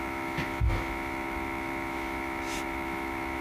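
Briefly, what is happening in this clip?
Audio feedback drone: a steady buzzing hum with many evenly spaced overtones.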